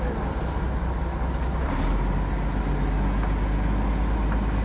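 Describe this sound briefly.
A fishing trawler's inboard engine running steadily with a low hum.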